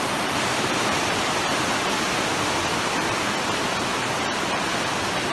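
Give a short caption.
Mountain river rushing over rocks in white-water rapids: a steady, even rush of water.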